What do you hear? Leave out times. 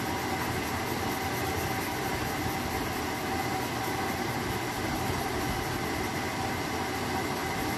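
Steady machine-like hum and hiss with two faint, unchanging high tones.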